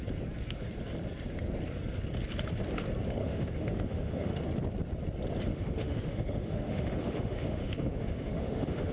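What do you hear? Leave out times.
Mountain bike riding down a dirt trail, heard from a camera on the rider: a steady low rumble of tyres and wind on the microphone, with scattered clicks and rattles from the bike.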